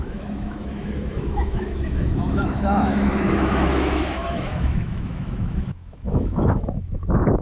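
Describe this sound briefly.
Wind buffeting a bike-mounted camera's microphone over the rumble of bicycle tyres rolling on a towpath. There are several strong gusts early on.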